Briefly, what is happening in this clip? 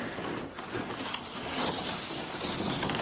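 Plastic drop-in pickup bed liner being pulled and dragged out of the truck bed, scraping against the bed with scattered knocks and rustling throughout.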